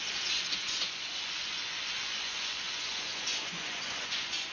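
Automatic coupler tapping machine running: a steady mechanical din with irregular sharp metallic clicks and knocks.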